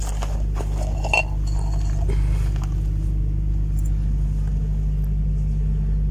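Eggs clinking on a ceramic plate: one sharp clink with a brief ring about one and a half seconds in, among a few faint handling rustles, over a steady low hum.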